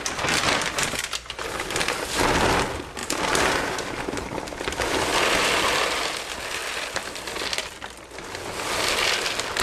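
Plastic bag of Feline Pine pine-pellet cat litter crinkling as it is tipped, with the pellets pouring out into a plastic litter box in a long continuous rush that eases briefly about seven and a half seconds in.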